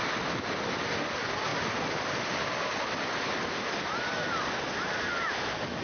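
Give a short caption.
Ocean surf washing onto the beach, with wind buffeting the microphone.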